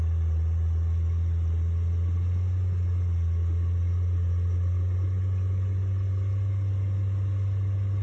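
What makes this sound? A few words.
buggy engine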